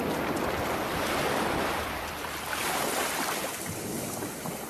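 Wind buffeting the microphone and water rushing past the hull of a small aluminium boat under way, an even hiss that swells a couple of seconds in and fades toward the end.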